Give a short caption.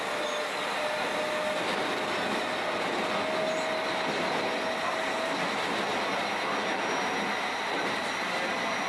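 Keio 7000-series electric train running, heard from inside a passenger car: steady wheel and rail noise.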